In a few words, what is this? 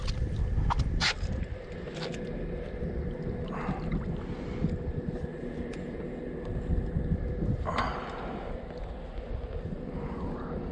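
fish splashing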